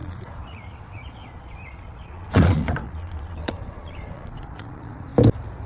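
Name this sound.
outdoor ambience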